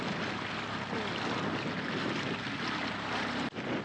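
Small outboard motor on a dinghy running steadily under way, mixed with wind noise on the microphone. The sound breaks off briefly near the end.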